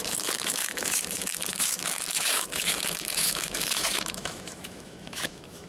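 Foil wrapper of a 2010 Panini Certified football card pack crinkling as it is torn open by hand: a dense run of crackles for about four and a half seconds, then dying down.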